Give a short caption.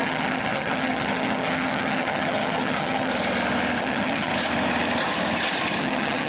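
Wheel Horse garden tractor and the push-mower engine of a homemade front-mounted brush hog, both running steadily under load as the blade cuts through saplings and brush.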